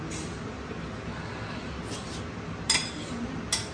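A metal spoon clinking against a dinner plate four times, the loudest clink about three seconds in.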